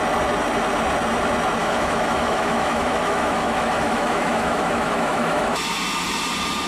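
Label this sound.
drone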